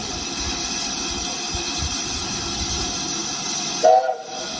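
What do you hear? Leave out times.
Steady hiss of steam from a standing BR Standard Class 5 4-6-0 steam locomotive.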